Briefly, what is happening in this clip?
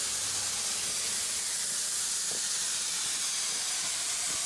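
1909 steam locomotive venting steam in a loud, steady hiss from its open cylinder drain cocks as it moves off.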